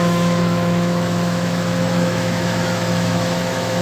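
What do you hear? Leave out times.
Boat motor running steadily at cruising speed: an even engine drone that holds one pitch throughout, over a continuous hiss.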